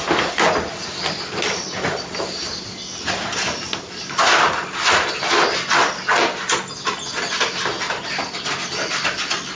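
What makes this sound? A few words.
adhesive paper sheet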